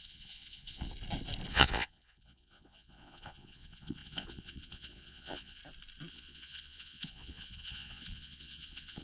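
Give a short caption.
Underwater sound heard through a diving camera: steady crackling and clicking over a dull wash of moving water.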